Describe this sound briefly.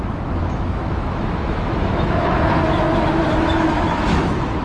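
City street ambience: a steady rumble of road traffic.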